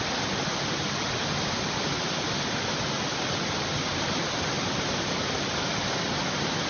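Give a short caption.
Artificial pool waterfall: several streams of water pouring from a rock wall into the pool, a steady rush of falling and splashing water.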